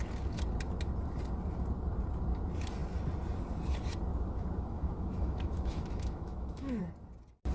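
Close-up chewing of a burger with crackly clicks of the paper wrapper, over a steady low rumble. Near the end the sound drops away to silence for a moment.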